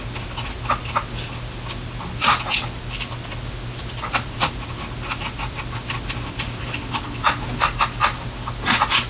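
Sporadic light clicks and taps of a flathead screwdriver and cordless drill parts being handled on a workbench, a few at a time, over a low steady hum.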